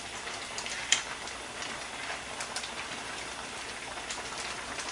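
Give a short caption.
Clam noodle soup boiling in a wide pan, a steady bubbling crackle like light rain. A few faint clicks, most likely the chopsticks stirring against the pan.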